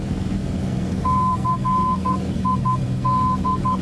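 VOR navigation beacon's Morse identifier: a steady tone keyed dash-dot-dash-dot, dot-dot, dash-dot-dot, spelling C-I-D, the ident of the Cedar Rapids VOR, starting about a second in. Under it runs the steady drone of the Bonanza's piston engine and propeller in the cockpit.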